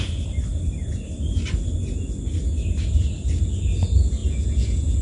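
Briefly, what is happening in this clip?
Swamp insects buzzing in steady high tones.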